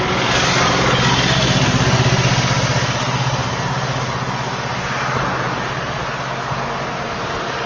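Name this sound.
vehicle engine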